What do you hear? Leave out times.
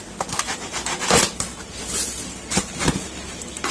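Cardboard shipping box being cut and pried open with a small blade: scattered clicks, taps and scrapes of blade and cardboard.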